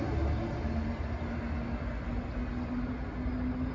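Class 319 electric multiple unit running, with a steady motor hum over a low rumble, slowly fading.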